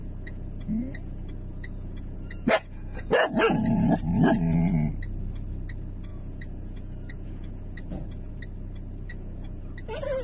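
A dog yelps and whines: one sharp cry about two and a half seconds in, then a run of high, wavering cries lasting about two seconds. Under it run a steady low engine hum and light, regular ticking.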